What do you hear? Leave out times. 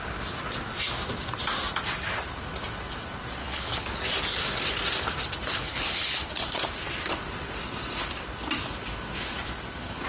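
Unbleached paper V60 coffee filters being folded along their seams and fitted into the drippers: faint paper rustling and creasing, with a few light taps.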